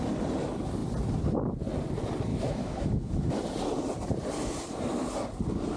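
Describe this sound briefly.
Wind buffeting an Insta360 action camera's microphone while riding downhill at speed on snow, with repeated swells of hiss as edges scrape across the snow.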